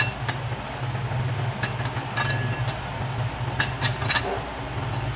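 Steel clamp and vise parts clinking and knocking against the cast-iron drill press table as they are positioned and adjusted by hand, in scattered light strikes over a steady low hum.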